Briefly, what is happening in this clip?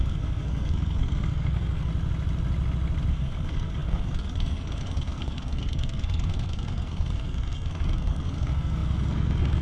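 Harley-Davidson V-twin motorcycle engine running steadily at low road speed.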